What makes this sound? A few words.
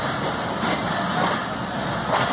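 train wheels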